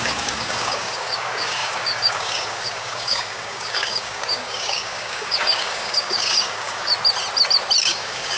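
Many short, high bird calls over a soft wash of waves that slowly fades away.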